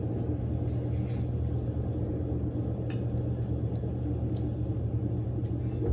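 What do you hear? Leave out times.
Panasonic NA-F140B6 agitatorless top-loading washing machine running.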